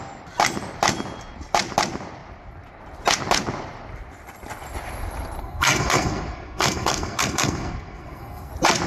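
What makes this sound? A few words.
pistol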